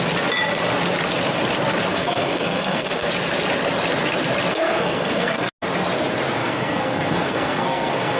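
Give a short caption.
Water boiling hard in a commercial noodle boiler holding noodles in wire-handled baskets: a steady bubbling hiss with a few light clicks and knocks of metal.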